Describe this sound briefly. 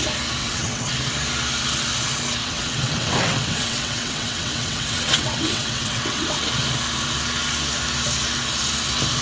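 A soapy sponge squeezed and squished in a sink of foamy water under a running faucet: a steady watery hiss with a few small clicks.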